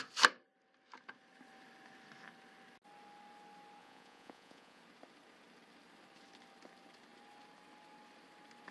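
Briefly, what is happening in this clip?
Pampered Chef Veggie Wedger's serrated stainless blades pressed down through a whole peeled onion.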